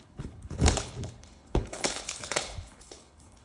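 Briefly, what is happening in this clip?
Scattered knocks, taps and scrapes from a Siberian husky puppy at play on a hardwood floor.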